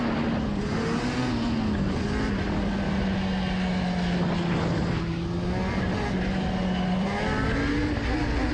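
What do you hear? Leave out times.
Yamaha Banshee's twin-cylinder two-stroke engine running as the quad rides along a paved road.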